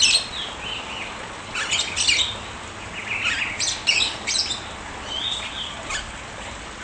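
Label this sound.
bird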